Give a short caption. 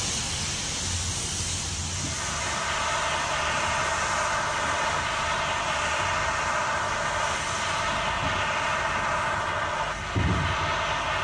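Steam locomotive standing with a few light knocks.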